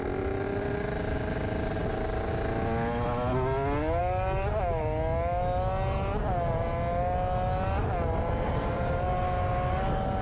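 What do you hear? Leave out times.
Rieju MRT Pro's two-stroke engine, fitted with an 86 cc Top Performance aluminium cylinder kit and a Voca expansion exhaust, revving up through the gears.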